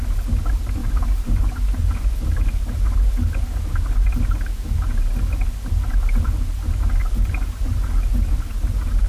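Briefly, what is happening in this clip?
Hobie Revolution 16 pedal kayak under way on calm water: a steady low rumble of water moving along the hull, with light wind on the microphone.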